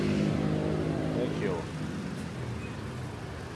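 A steady engine hum from a motor vehicle running close by, which fades away about halfway through, with voices faint in the background. A sharp click comes near the end.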